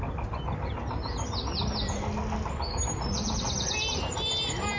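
Small songbirds chirping and singing rapid high trills, starting about one and a half seconds in, over a steady low rumble.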